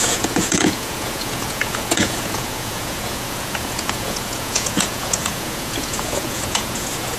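Keys pressed on a Dell Inspiron 1545 laptop keyboard: a quick cluster of key clicks about half a second in, then a few single, spaced-out clicks.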